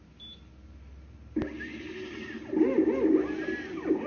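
Computerized key-cutting machine starting its cycle. A click comes about one and a half seconds in, then its stepper motors whine in quick rising and falling sweeps as the carriage moves through its self-calibration before cutting.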